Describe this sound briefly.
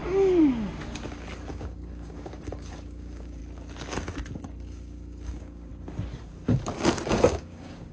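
Scattered clicks, knocks and clatter of things being handled, with two short wordless vocal sounds.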